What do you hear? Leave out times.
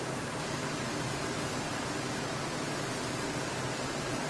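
A steady, even hiss of rushing air that does not change.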